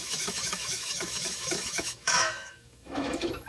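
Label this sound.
whisk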